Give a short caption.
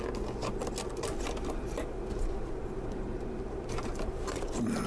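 Small irregular clicks and scrapes of hands working the connectors and jumpers at the back of an IDE CD-ROM drive, over a steady low hum.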